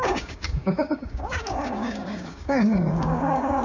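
Kitten yowling in drawn-out, wavering calls, with a few sharp clicks in the first second; the loudest call, near the end, slides down in pitch and then holds low.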